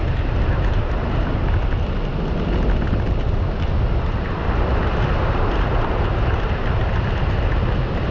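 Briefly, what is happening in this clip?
Strong wind buffeting the microphone: a loud, steady rumbling roar with no let-up.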